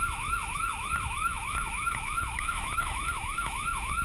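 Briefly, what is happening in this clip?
Police car siren in fast yelp mode.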